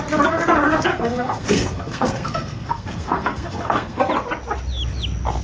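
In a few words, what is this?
chicken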